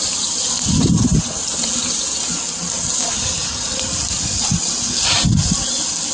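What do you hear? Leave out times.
Spice-rubbed chicken sizzling on a charcoal grill: a steady high hiss, broken by a few low thuds.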